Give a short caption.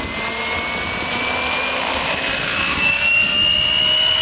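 Radio-controlled model helicopter whining as its rotor spools up.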